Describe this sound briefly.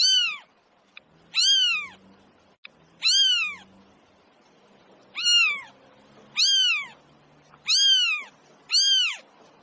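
A cat meowing over and over.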